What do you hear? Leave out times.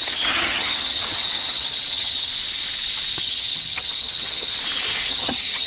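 Tropical rainforest insect chorus: a steady high-pitched drone.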